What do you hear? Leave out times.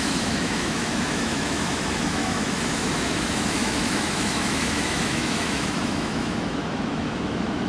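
JR East E926 East-i Shinkansen inspection train running slowly into the station platform: a steady low rumble that holds throughout.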